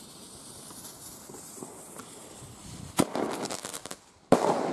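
Firework shell tube: the lit fuse hisses for about three seconds, then the lift charge fires with a sharp bang and a rattle of crackles. About a second and a half later the shell bursts overhead with the loudest bang.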